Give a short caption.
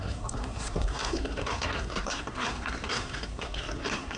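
Close-miked eating sounds.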